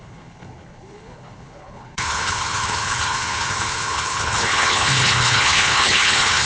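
Airbrush hissing with a steady stream of compressed air, starting abruptly about two seconds in after near quiet.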